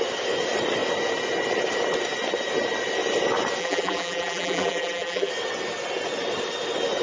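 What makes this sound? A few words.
engine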